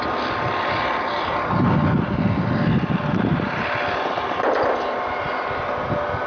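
Distant train locomotive running, a steady drone with faint steady tones over it. A short loud burst sounds just before four and a half seconds in.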